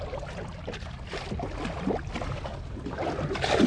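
Seawater lapping and sloshing against the side of a boat, with a louder splash near the end as the camera dips under the surface.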